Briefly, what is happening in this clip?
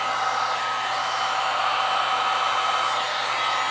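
Handheld heat gun running, a steady rush of blown air with a thin whine on top.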